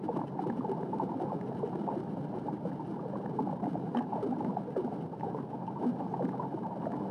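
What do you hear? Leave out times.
Underwater ambience: a steady watery rush with gurgling and fine crackle.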